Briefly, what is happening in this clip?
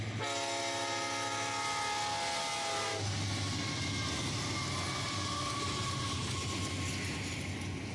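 Freight locomotive air horn sounding for a grade crossing: a long blast.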